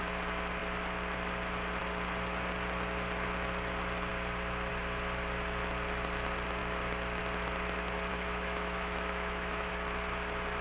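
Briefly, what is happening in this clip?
Steady electrical hum with a layer of static hiss: several fixed tones held without change, and no other sound.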